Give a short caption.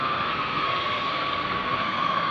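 B-52H Stratofortress bombers taxiing, their Pratt & Whitney TF33 turbofan engines giving a steady high whine over a rushing hiss.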